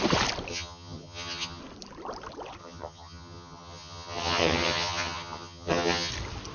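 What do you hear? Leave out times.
Footsteps of a person in waders moving through streamside grass and shallow water, a few swishing, splashing steps with brushing of grass and rubber waders.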